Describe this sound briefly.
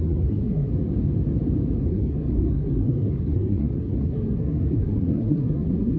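Steady low rumble inside the cabin of an Airbus A320neo, from its CFM LEAP-1A turbofan engines and airflow over the fuselage during the climb after takeoff.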